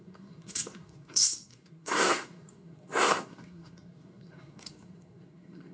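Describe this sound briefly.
A person slurping thick Jiro-style ramen noodles: about a dozen short, loud slurps come in clusters, with a low steady hum underneath between them.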